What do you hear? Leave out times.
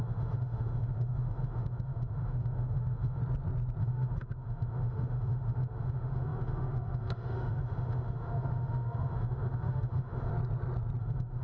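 Steady, loud low rumble of wind buffeting the microphone as a bicycle is ridden in a cyclocross race, with scattered sharp clicks and rattles.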